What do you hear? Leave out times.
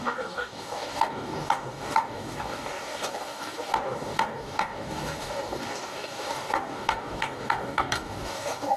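Hammer driving nails into a wooden roof brace: sharp knocks in runs of several quick blows, with short pauses between runs.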